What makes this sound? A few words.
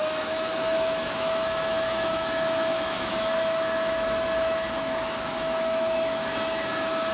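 vacuum cleaner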